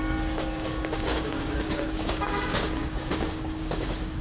Halstraat, Den Haag. - City sounds
A very dense recording with many different sounds. Recorded walking from the Grote Halstraat to the Torenstraat.
21 November 2010, 14:00